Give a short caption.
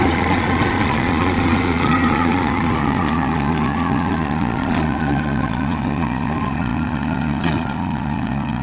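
Kubota compact tractor's diesel engine running steadily under the load of a rear rotary tiller churning soil, slowly fading as the tractor moves away.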